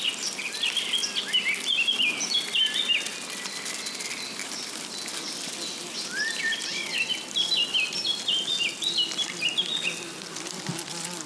Soundscapes > Nature
Ant Hill recorded with a Røde NTG5.